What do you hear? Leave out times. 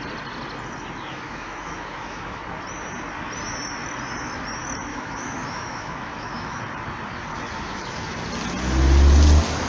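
Classic mechanical warning bell of an AŽD 71 level crossing ringing steadily while the crossing is closed.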